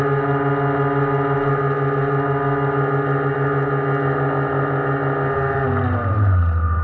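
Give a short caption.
Electric motor of a radio-controlled model rescue boat running with a steady whine, heard up close from the boat's deck.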